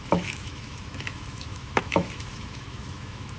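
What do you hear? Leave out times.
Chopped onions sizzling in oil in a nonstick frying pan while a spatula stirs them, with sharp knocks of the spatula against the pan.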